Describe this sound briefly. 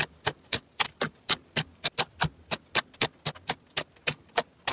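Glossy slime being poked, pressed and kneaded by hand, giving a long series of sharp wet clicks and pops as trapped air pockets burst.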